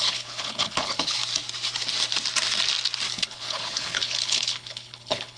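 Packing material and plastic bags rustling and crinkling as a cardboard mailing box is unpacked by hand, with scattered sharp clicks and taps.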